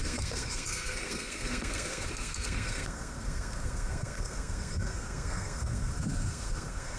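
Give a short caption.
Wind buffeting the microphone while a mountain bike rolls over a rough dirt singletrack.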